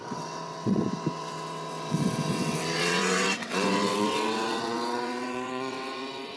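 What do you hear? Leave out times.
Mini dirt bike's single-cylinder engine.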